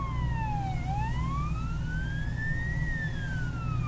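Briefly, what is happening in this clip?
Fire engine siren wailing.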